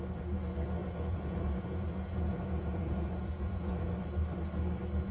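KitchenAid Ultra Power Plus stand mixer running at a low speed, its motor giving a steady hum as the flat beater works flour and egg into a dough.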